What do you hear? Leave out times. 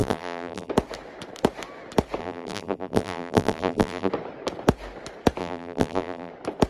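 Many fireworks and firecrackers going off at once.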